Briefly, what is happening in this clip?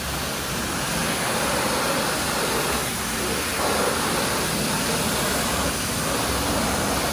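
Self-serve car-wash high-pressure wand spraying water onto a car's bodywork: a continuous hiss that swells and eases as the spray moves over the panels.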